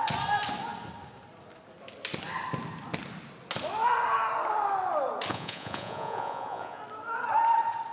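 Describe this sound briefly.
Kendo fighters' kiai shouts, cut by several sharp cracks of bamboo shinai strikes and foot stamps on the hall floor.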